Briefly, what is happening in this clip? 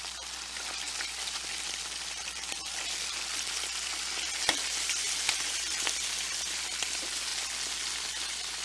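Hot deep-fryer oil sizzling and bubbling steadily as foil-wrapped chicken parcels are dropped in one by one, with a few sharp clicks along the way.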